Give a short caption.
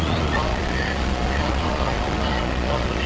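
Fire engine running steadily at a working fire, its low hum under the hiss of a hose line spraying water.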